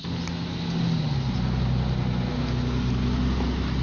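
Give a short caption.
Footsteps on a concrete sidewalk with irregular clicks and rattles as a dog is walked on a leash.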